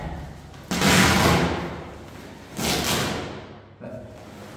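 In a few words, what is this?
plastic wrapping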